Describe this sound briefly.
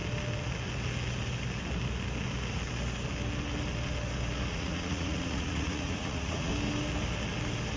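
Lesli All Inclusive 120 firework fountain spraying sparks with a steady hiss.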